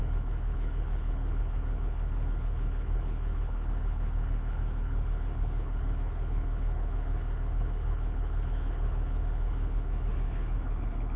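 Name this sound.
crane engine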